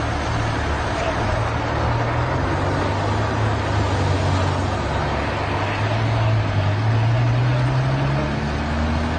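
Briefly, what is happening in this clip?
Steady engine drone.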